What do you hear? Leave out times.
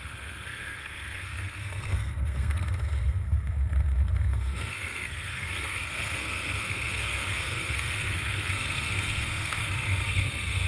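Steady wind rushing over a helmet camera's microphone while flying under an open parachute canopy, with a faint high whistle that wavers in pitch.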